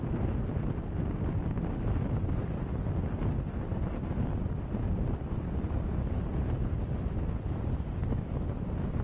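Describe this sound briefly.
Steady rumble of a car driving on a wet, slushy motorway, with wind buffeting the microphone and tyre and road noise underneath.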